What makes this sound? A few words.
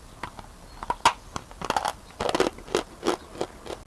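chalk chewing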